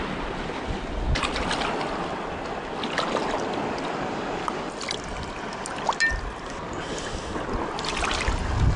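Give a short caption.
Wind buffeting the microphone over shallow sea water.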